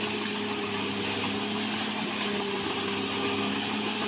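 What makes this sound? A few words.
bulldozer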